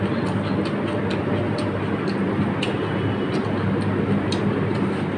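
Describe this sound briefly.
Eating by hand: fingers mixing rice and curry on a metal plate, along with chewing, heard as scattered small clicks at irregular spacing over a steady low background hum.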